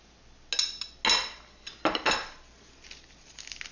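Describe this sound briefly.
Packaging crinkling and tearing in handling.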